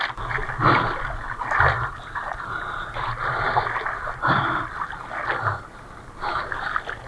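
Water splashing and rushing past a surfboard as a surfer paddles, in repeated surges with the arm strokes, picked up by an action camera mounted on the board.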